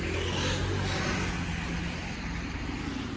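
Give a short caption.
Street traffic.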